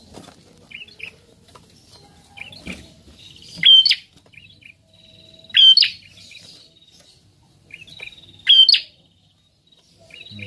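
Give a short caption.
Caged ashy tailorbird (prenjak kepala merah) calling.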